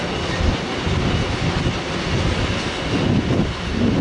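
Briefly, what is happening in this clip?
Freight train of car-carrier wagons loaded with vans rolling past, a steady rumble of wheels on the rails with many small irregular knocks.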